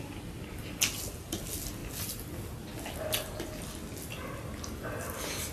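Fingers mixing rice with mashed bhorta on a steel plate: wet squishing with a few sharp clicks of fingers against the metal.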